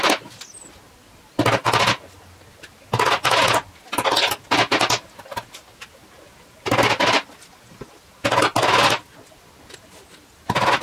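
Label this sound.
hammer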